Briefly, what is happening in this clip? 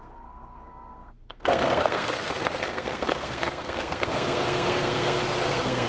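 Countertop blender running, blending a shake.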